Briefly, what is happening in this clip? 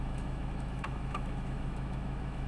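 Car engine running steadily with a low hum, heard from inside the car.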